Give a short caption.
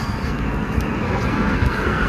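Road traffic on the street beside the sidewalk.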